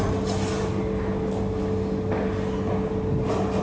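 A steady background hum with two held tones over a low even noise.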